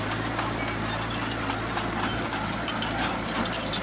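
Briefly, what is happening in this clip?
Dump truck's engine running steadily, with scattered clicks and knocks over it.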